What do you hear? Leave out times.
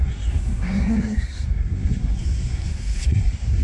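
Low, uneven rumble of wind buffeting the microphone.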